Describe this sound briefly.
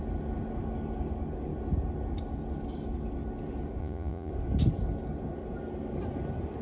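Conway Scenic Railroad diesel locomotive 1751 running and moving slowly, its engine a steady low drone.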